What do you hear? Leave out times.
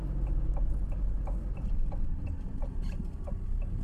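Car running, heard from inside the cabin, with a steady low rumble of engine and road.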